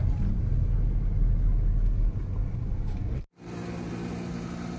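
Small car on the move: a loud low rumble that cuts off abruptly about three and a half seconds in, followed by a steadier, quieter engine hum.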